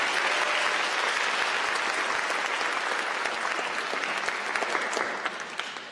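Audience applauding, loudest at the start and dying away near the end.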